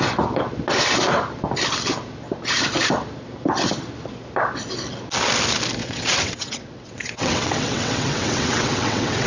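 Plastic end cap of a homemade black plastic-pipe rod tube being worked loose and pulled off, with a run of knocks, clicks and scrapes. About two-thirds through, a steady rushing scrape begins as the bubble-wrapped fishing rods slide out of the tube.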